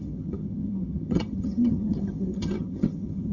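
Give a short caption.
Steady low kitchen hum with a few short, sharp clicks and knocks scattered through it.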